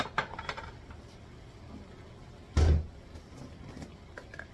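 Kitchen tongs clicking against a frying pan of cooking squid, several sharp clacks near the start, then one loud knock with a low thud about two and a half seconds in, with a couple of faint clicks after.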